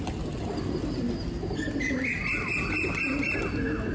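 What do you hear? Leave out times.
Flock of feral rock pigeons feeding, with wings flapping as birds take off and land, and low cooing.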